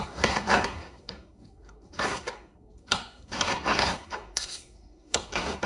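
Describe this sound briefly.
A large kitchen knife cutting raw chicken breast on a glass chopping board.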